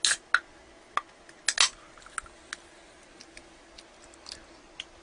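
Aluminium soda can being opened: a few sharp clicks as the pull tab is worked, with the loudest crack a little under two seconds in, followed by lighter ticks.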